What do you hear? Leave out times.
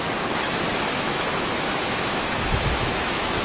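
Waterfall pouring into a plunge pool, a steady unbroken rush of falling water.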